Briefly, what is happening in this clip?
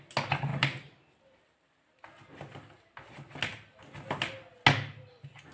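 Ripe palmyra palm fruit rubbed hard against a wooden scraping board set with metal teeth, grating the fibrous pulp off the seed.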